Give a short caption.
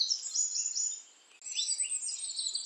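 Wild birds chirping and singing: quick high trills and chirps with a few lower, sweeping calls, coming in spells with short quiet gaps.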